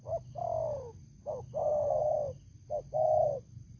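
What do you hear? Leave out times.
Spotted dove cooing in repeated bouts of quick, downward-falling coo notes, several to a bout.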